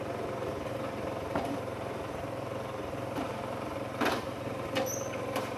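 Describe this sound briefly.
Kinetic HD Super Splitter log splitter with its engine running steadily, splitting large hardwood rounds.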